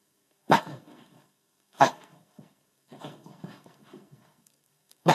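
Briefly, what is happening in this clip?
Shiba Inu barking in play: four sharp barks.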